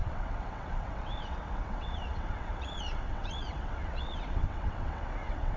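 A bird calling repeatedly in short, arched chirps, about six in a row, over a steady low rumble and hiss.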